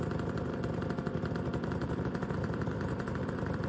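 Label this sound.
motorcycle engine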